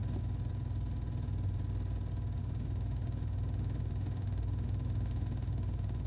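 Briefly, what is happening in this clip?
Film projector running: a steady motor hum and whir.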